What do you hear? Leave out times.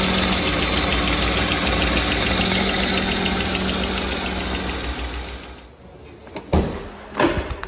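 1997 Daihatsu Hijet S110P kei truck's 660 cc three-cylinder engine idling steadily.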